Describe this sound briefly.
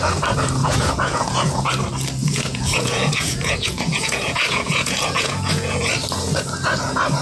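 Spaniel gnawing on a twisted chew stick: a run of small, irregular crunches and clicks from its teeth working the chew.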